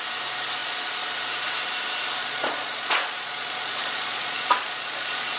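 Steady hum and hiss of sawmill machinery running, with three short knocks of wood or metal, two about halfway through and one near the end.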